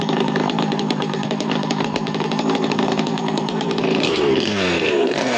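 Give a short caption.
Taylor RC 55cc two-stroke engine in a Losi 5ive-T 2.0 RC truck running hard.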